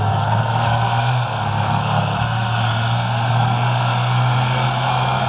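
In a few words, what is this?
tractor engine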